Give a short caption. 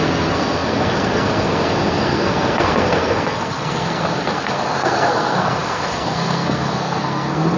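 Slow-moving passenger train of EMD F40PH-2 locomotives and coaches on curved track.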